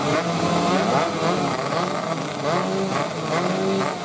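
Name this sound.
motorcycle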